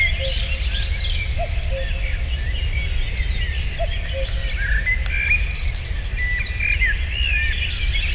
Berlin, Buch, Mittelbruch / Torfstich - wetland, nature reserve
04:00 Berlin, Buch, Mittelbruch / Torfstich 1